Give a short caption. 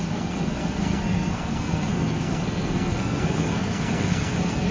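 Street traffic.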